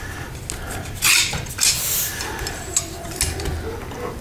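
Combination square being reassembled: its steel rule slides into the head with a short metal scrape about a second in, followed by a few light metal clicks.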